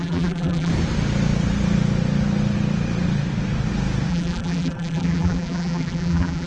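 A car driving past on the bridge roadway beside the footpath, swelling about one and a half seconds in and then slowly fading, with wind buffeting the microphone throughout.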